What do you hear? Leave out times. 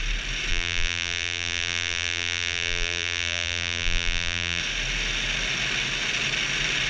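Steady rush of airflow over a wing-mounted camera in flight, with a steady low hum underneath.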